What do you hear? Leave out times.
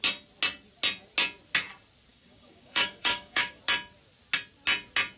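Metal spatulas striking and chopping chicken on a hot flat iron tawa griddle.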